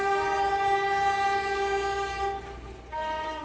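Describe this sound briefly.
Philippine National Railways commuter train passing close by, with a low rumble from the cars and the horn sounding.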